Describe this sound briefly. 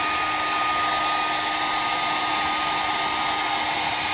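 Conair 1875 handheld hair dryer blowing steadily, a rush of air with a steady whine from its motor.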